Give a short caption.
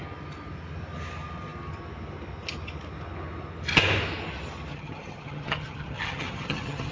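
Steady low hum of an ultra-low (–80 °C) laboratory deep freezer's refrigeration unit running.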